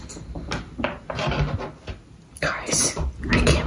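A woman whispering softly in short, broken bursts.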